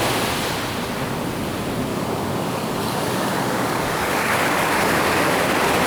Qianshuiwan Bay, New Taipei City, Taiwan - At the beach
Aircraft flying through, Sound of the waves
Zoom H2n MS+H6 XY
15 April